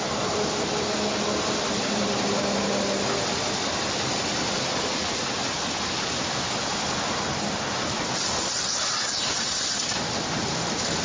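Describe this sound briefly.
Pressure washer water jet hissing steadily as it rinses foam off a car's bodywork, growing louder in several surges when the spray comes close.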